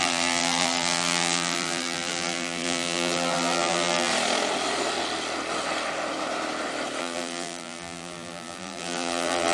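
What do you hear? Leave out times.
Hammerhead 250cc go-kart engine revving hard and easing off in repeated surges as the kart drifts on loose gravel.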